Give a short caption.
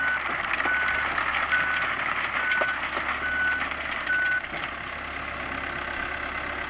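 Komatsu WB93R-5 backhoe loader's diesel engine running under work.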